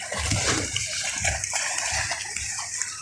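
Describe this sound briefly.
Small sea waves sloshing and splashing against a concrete seawall and the rocks along its foot, in irregular surges.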